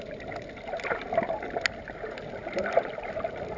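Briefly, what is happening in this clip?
Muffled underwater water noise, an uneven dull rushing with scattered sharp clicks and pops.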